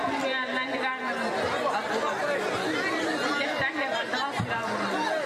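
Speech: voices talking over one another, with crowd chatter, in a large hall.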